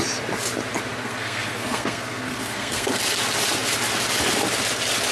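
Green plastic bubble wrap rustling and crinkling as it is lifted out of a cardboard shipping box, with short scratchy bursts that grow busier about two and a half seconds in.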